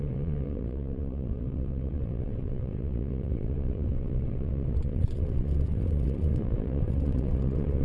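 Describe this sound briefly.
Cabin noise of a BMW 125d under hard acceleration to high speed: its four-cylinder twin-turbo diesel pulling, with loud road and wind noise. The engine tone shifts as the revs change.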